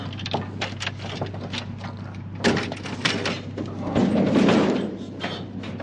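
Knocks, clatters and scrapes of a clothes dryer and a metal hand truck being handled on a wooden trailer bed, with one sharp knock about two and a half seconds in and a heavier rumbling scrape a little later, over a steady low hum.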